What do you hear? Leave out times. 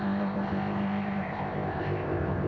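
Boeing 787-8 jetliner's twin turbofan engines running at taxi power.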